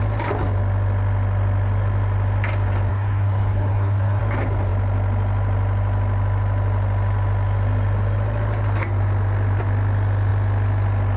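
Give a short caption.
Doosan mini excavator's diesel engine running steadily while it digs, with a few sharp knocks scattered through.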